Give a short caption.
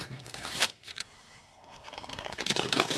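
Vapour control membrane and SIGA Fentrim airtight tape crinkling and rustling as the tape is pressed and rubbed down by hand onto the block wall.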